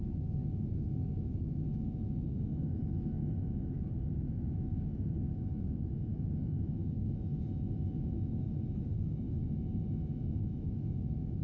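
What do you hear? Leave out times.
Jet airliner engines in the climb after takeoff, heard from inside the cabin: a steady low rumble with a faint steady whine above it.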